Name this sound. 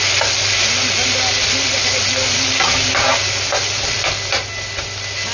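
frying vegetables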